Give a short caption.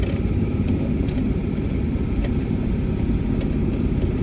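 A golf cart ride: a few clicks.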